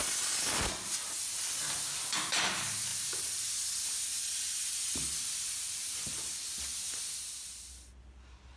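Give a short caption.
Hand-held plasma cutter cutting steel plate.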